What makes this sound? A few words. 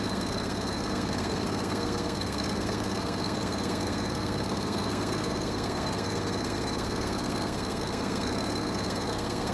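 sewing machine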